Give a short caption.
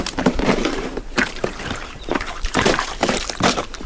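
A boot breaking up slushy ice in a plastic water tub: a run of irregular crunching strokes.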